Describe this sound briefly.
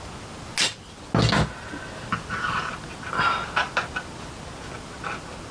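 A few short, sharp clicks and taps from small tools and card being handled on a wooden craft table.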